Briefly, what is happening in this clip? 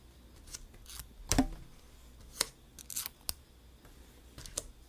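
Clear plastic full-cover nail tips being snapped off their plastic runner one by one: a string of sharp, irregular plastic clicks and snaps, with a few soft knocks as tips are set down.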